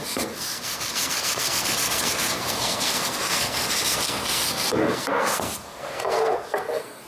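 Cloth rag rubbing Danish oil into a bare oak mallet head. It starts with a couple of quick back-and-forth strokes, then goes on as a steady scrubbing, and a few louder scuffs and bumps from handling come in the second half.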